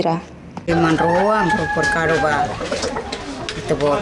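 A rooster crowing once, about a second in: one drawn-out call lasting under two seconds that rises and then tails off.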